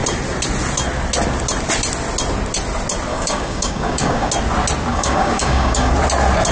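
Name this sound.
flasher relay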